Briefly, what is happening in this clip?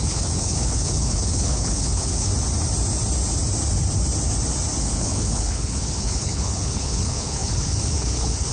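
A chorus of cicadas buzzing steadily in a high, even drone, over a steady low rumble.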